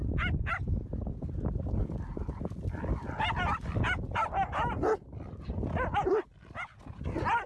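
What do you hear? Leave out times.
Dogs barking and yipping during rough play, in quick runs of short, high-pitched barks with brief pauses between runs.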